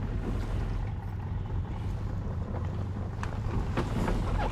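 Boat motor running steadily at low speed, with wind on the microphone. Two short sharp clicks come near the end.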